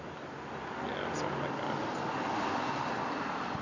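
Road traffic noise from a passing vehicle: a rushing sound that swells from about a second in, peaks a little past halfway, then eases off.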